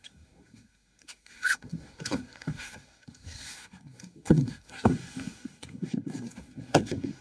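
Irregular knocks and thumps on a fishing boat, scattered through the stretch, the loudest about four and a half, five and seven seconds in.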